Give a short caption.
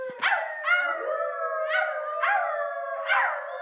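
A chorus of wolf-pack howls: several long howls overlapping, each sliding slowly down in pitch.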